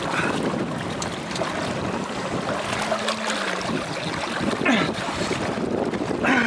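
Sea water rushing and splashing past the stern of a sailboat under way, with wind buffeting the microphone. Two brief louder sounds stand out about four and six seconds in.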